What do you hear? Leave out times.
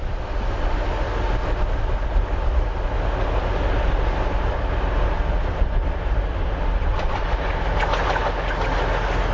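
M62 diesel locomotive running past close by, its two-stroke V12 diesel rumbling steadily and its wheels clicking over the rail joints.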